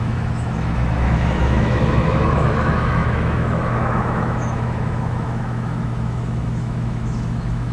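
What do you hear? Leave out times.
Small birds give short, thin, high call notes, scattered singly and in little runs, over a steady low hum.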